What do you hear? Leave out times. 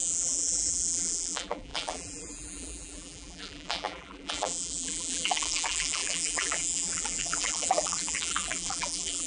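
Small plastic mist spray bottles being pumped close up.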